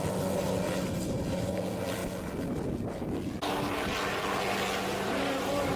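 Helicopter flying, its engine and rotor running steadily, with wind buffeting the microphone. The sound changes abruptly a little after halfway through.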